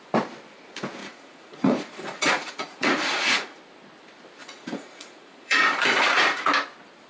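Tools and hardware handled by hand: scattered clicks, knocks and clinks of hard objects, with the loudest rattling clatter about five and a half seconds in.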